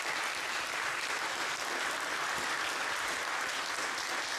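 Audience applauding steadily, many hands clapping at once, at the close of a talk.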